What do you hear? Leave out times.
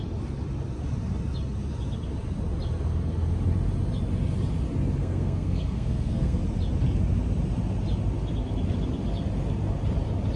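Steady low rumble of outdoor street ambience, with faint short high chirps now and then.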